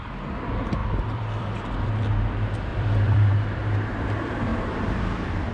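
Road traffic: a car's engine and tyre noise passing, a steady low rumble that swells to its loudest around the middle and then eases.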